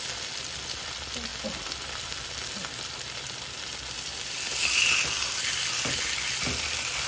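Coated fish fillets sizzling as they shallow-fry in oil in a pan. The sizzle is steady and swells louder about four and a half seconds in.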